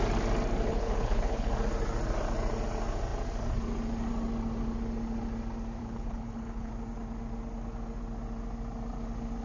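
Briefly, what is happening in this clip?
Mercedes-Benz Actros 2551 truck's inline-six diesel engine idling steadily.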